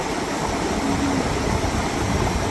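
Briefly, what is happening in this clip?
Steady rush of a rocky forest stream flowing over stones.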